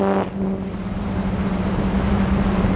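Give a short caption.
Traxxas Aton quadcopter's motors and propellers buzzing in flight, close up with wind rush. The pitch wanders up and down with the throttle and dips briefly a few times.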